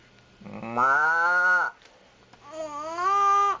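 Two drawn-out voice imitations of a cow's moo. The first, about half a second in, is lower and rises in pitch; the second, about two and a half seconds in, is higher-pitched, from the young girl.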